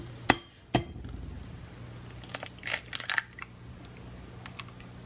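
A hen's egg knocked against the rim of a glass mixing bowl: two sharp taps about half a second apart, then the shell crackling as it is pried open with one hand about two and a half seconds in. A steady low hum runs underneath.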